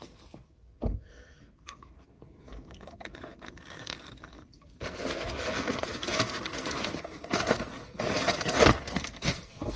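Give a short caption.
Takeout food being handled: a plastic spoon scraping and stirring in a food container, with plastic packaging rustling and small clicks.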